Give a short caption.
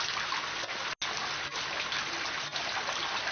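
Steady trickling running water, like a small stream or fountain.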